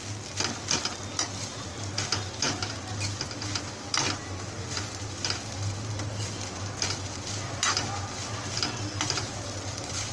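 Spatula stirring and scraping vegetable fried rice around a metal wok, with irregular sharp clinks of the spatula against the pan over a light sizzle of frying.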